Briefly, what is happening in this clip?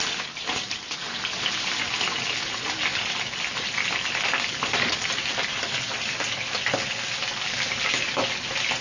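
Meat sizzling as it cooks: a steady frying hiss with scattered small pops.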